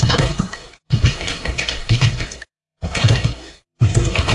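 Typing on a computer keyboard: quick key clicks in short runs, broken by brief gaps of dead silence.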